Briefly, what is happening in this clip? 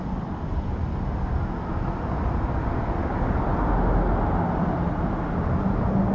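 Road traffic.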